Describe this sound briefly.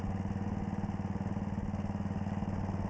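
1939 Red Panther Model 40's single-cylinder engine running steadily while the motorcycle is ridden.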